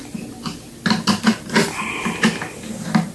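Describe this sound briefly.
A screwdriver and plastic parts give irregular small clicks and taps as a screw on the drain fitting of a plastic portable shampoo bowl is tightened.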